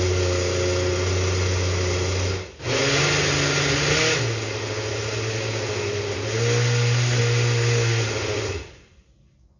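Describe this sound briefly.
Countertop blender motor running, puréeing cooked pinto beans with chili paste.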